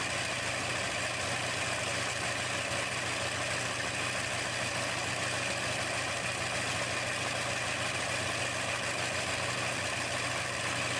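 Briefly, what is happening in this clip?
Bristol Hercules fourteen-cylinder radial aircraft engine running steadily on a test-stand trailer with its propeller turning. The sound is loud and even.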